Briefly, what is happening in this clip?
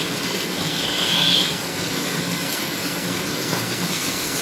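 Steady hiss of dal cooking in a kadai over a gas burner.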